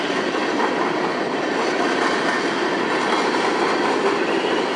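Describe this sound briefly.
Loaded-or-empty coal hopper cars of a Union Pacific freight train rolling past close by.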